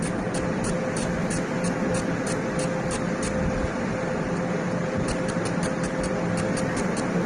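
Laser marking machine engraving metal pigeon leg rings: a steady fan-like whir and hum with a light high ticking, about three ticks a second, that pauses briefly near the middle and then comes back faster.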